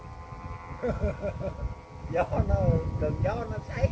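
Voices talking at a distance over a low wind rumble on the microphone.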